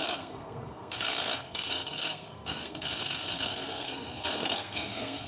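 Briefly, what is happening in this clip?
Electric arc welding in a car's engine bay.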